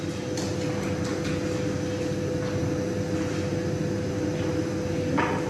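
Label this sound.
bread peel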